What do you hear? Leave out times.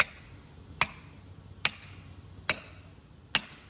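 Hammer driving felling wedges into the cut of a poplar being felled.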